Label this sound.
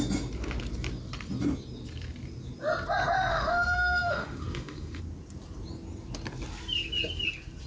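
rooster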